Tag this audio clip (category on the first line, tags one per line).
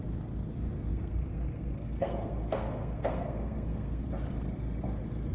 Sound effects > Other mechanisms, engines, machines
Construction
equipment
hardware
live-wire
saw
trucks
working